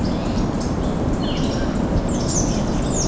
Soundscapes > Nature
morning birds-sweet springs-11.29.25
Birds of a wide variety of species greet the day in a grove of Eucalyptus globulus trees along the bay in Los Osos, California.
birds, birdsong, field-recording